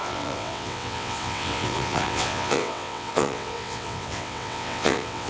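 Cleaver chopping goat meat on a wooden butcher's block: about five sharp knocks at uneven intervals, over a steady background hum.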